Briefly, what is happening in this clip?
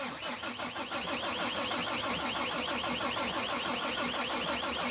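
Volvo FM 370 truck diesel engine being cranked by its starter motor. After a click, it turns over in an even rhythm of compression pulses without catching. It cranks but won't start because the replacement engine control unit's chassis ID does not match the truck's other control units.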